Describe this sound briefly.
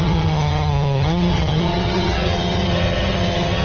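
Two-stroke chainsaw running at high revs while cutting through wood.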